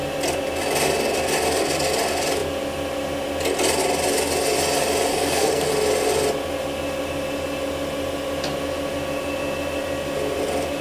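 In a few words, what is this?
wood lathe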